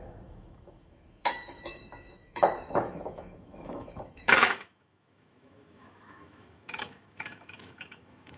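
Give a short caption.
Rusty chain rattling and clinking against the bench vise as it is handled, in irregular metallic clinks, some ringing briefly.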